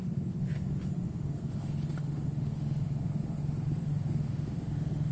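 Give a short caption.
Steady low hum of an engine running.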